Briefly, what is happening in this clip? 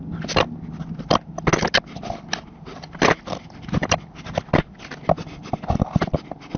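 A run of irregular sharp clicks, taps and light scrapes from hand work with tools on wood, over a faint steady low hum.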